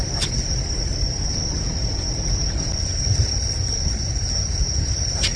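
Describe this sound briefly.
Crickets chirring in a steady high trill, over a constant low rumble of wind on the microphone.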